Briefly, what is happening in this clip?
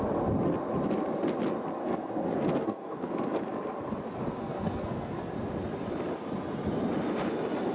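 London Underground S7 Stock District line train running past on the tracks below: a steady rumble of wheels on rail under a faint steady hum.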